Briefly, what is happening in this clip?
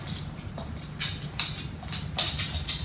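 A puppy's claws clicking on a hard laminate floor as it trots and runs about: quick, irregular taps, over a steady low hum.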